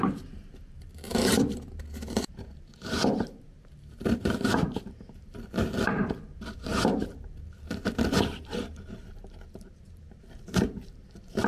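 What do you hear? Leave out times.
Large kitchen knife cutting a peeled white onion on a round wooden cutting board, each cut ending in a knock of the blade on the wood.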